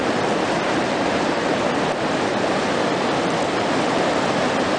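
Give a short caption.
Whitewater rapids on a wide river, water rushing over and around rocks in a steady, unbroken roar of noise.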